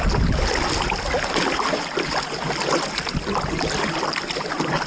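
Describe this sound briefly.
Kayak paddle strokes: water splashing and dripping off the blades and lapping along the hull.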